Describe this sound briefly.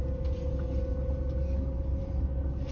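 Electric Öresundståg train running, heard from inside the carriage: a steady low rumble with a whine that slowly rises in pitch, and a few faint clicks.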